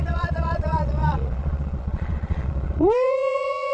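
A motorcycle engine running close by, a dense low rumble, with a drawn-out wavering call over it for the first second or so. About three seconds in, the engine sound cuts off abruptly and a clean, steady held tone takes its place, rising in at its start: a sound added in editing over the cut.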